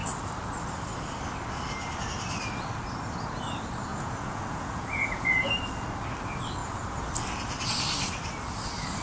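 Outdoor lakeside background: a steady low hiss with scattered short, high bird chirps through the middle, and a brief rustle near the end.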